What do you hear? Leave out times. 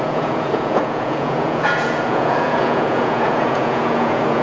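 Steady mechanical din of a car-factory assembly line.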